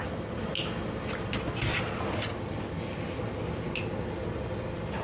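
A few sharp, scattered clicks over a quiet room, the loudest about one and a half seconds in: a golden retriever's claws on a tile floor as it walks.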